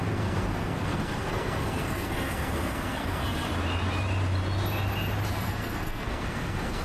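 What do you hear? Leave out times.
City street traffic.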